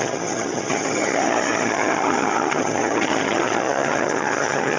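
Sectional garage door rolling up on its tracks, driven by an electric opener: a steady rumble with a constant low hum, stopping abruptly near the end.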